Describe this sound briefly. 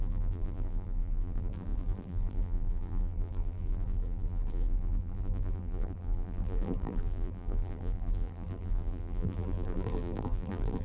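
Jeep driving slowly over a rough dirt trail: a steady low engine drone with tyre and road noise, and a few brief knocks and rattles as it goes over bumps.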